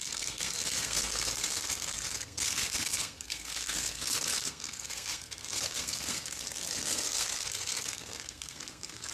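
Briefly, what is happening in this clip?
Butter paper crinkling and rustling as it is folded and pressed by hand around a rolled paratha, swelling and easing unevenly as the hands work it.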